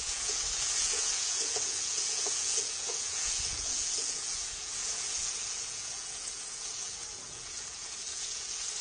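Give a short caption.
Chopped onion, tomato, brinjal and green chillies sizzling in hot oil in a kadai, a steady hiss. It is stirred.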